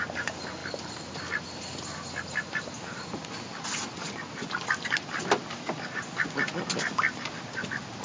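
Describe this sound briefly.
White domestic ducks quacking quietly in short, scattered calls.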